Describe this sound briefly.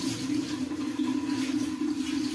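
Water running steadily.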